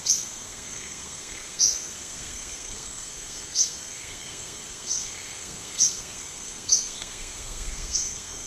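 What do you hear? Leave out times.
Forest ambience: a steady high insect drone.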